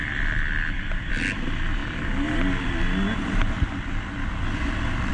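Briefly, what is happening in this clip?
Motocross bike engine under race throttle, its revs climbing and falling back again and again, with several sweeps rising in pitch.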